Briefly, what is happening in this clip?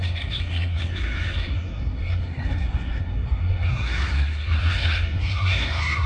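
Forest birds calling and chirping.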